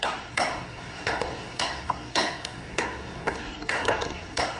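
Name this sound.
spoon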